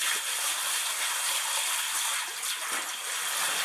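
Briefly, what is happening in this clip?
Water pouring and splashing onto a Schluter Kerdi membrane shower floor as it is filled for a flood test. The pouring is steady.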